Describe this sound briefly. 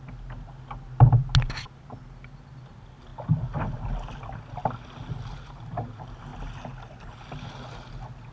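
Kayak paddling: paddle blades dipping and splashing, with knocks of the paddle shaft against the plastic hull over a steady low hum.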